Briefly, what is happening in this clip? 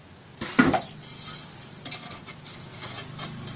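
Floor tile being bedded into wet mortar by knocking on it with the butt of a wooden tool handle.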